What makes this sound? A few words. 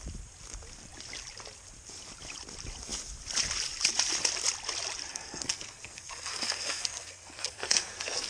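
water splash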